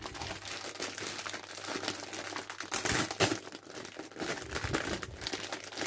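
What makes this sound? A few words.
plastic packaging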